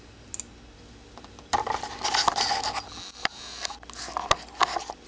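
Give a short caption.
Handling noise around a clear plastic tub of roaches and substrate.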